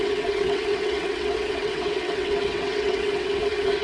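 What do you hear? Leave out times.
Clarke Pro 90 MIG welder's wire feed motor running steadily at speed 6 to 7, its drive roller pushing the welding wire up through the torch liner: a continuous mechanical whir over a constant hum.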